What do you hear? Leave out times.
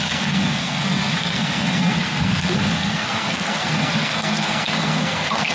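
Shallow tidal-flat water gently lapping and trickling among reeds, a steady wash of sound with scattered small ticks and clicks and a low steady rumble underneath.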